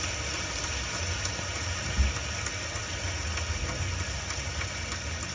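Steady low rumble and hiss of a car cabin, with one faint knock about two seconds in.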